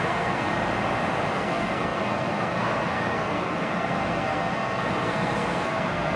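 Washington Metro rail cars standing at the platform with doors open, their onboard equipment running with a steady hum and a faint, unchanging high whine.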